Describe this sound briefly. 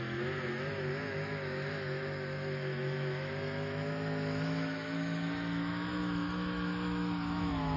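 Super modified four-wheel-drive pulling truck's engine running at full throttle as it drags the weight sled, its pitch wavering.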